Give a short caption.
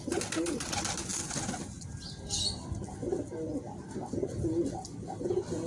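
Domestic pigeons cooing over and over, with wing flaps and short sharp clicks scattered among the calls.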